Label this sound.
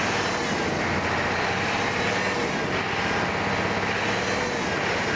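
truck engine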